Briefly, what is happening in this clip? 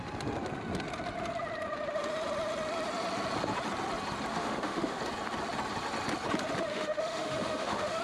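Sur Ron Light Bee X electric dirt bike climbing a dirt trail: its electric motor whines steadily.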